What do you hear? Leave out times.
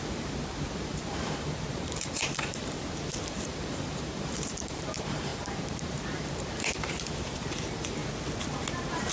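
Small spring-loaded scissors snipping fabric in short, separate cuts.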